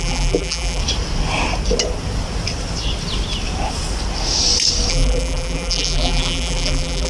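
A water buffalo's hoof being trimmed with a blade: a few faint sharp clicks over near silence, the loudest about four and a half seconds in. Faint bird chirps.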